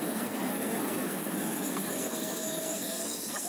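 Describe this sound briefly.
Motorcycle under way at road speed: the engine runs under heavy wind and tyre noise on the low-mounted microphone, its pitch gliding up briefly a few times with the throttle.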